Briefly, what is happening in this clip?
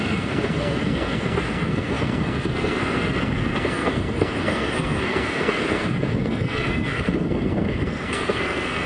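VSM heritage steam train of vintage passenger coaches rolling over a level crossing.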